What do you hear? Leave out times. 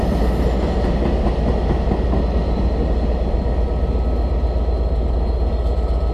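Freight train of container flat wagons, some carrying tank containers, rolling past on the rails: steady, loud wheel-on-rail noise.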